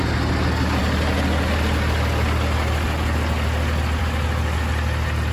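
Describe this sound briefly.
Mercedes-Benz Unimog UL1700L's six-cylinder diesel engine idling steadily.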